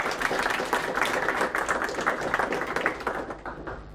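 Audience applauding with dense clapping that dies away near the end.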